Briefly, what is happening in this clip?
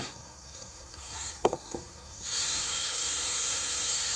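Cordless drill driving screws into wood.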